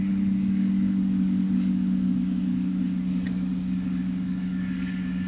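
A steady low hum with a second, higher tone above it, like a small motor or appliance running. There are a couple of faint clicks partway through.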